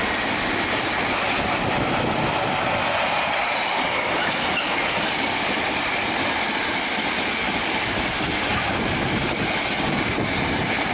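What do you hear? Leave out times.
A long freight train of mostly empty intermodal container flat wagons rolls past at speed behind a Class 66 diesel locomotive.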